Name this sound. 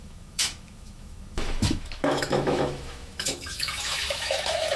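wood fire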